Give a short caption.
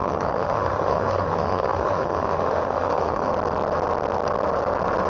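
Steady running noise from the recording vehicle on the move: engine drone with road and wind rumble.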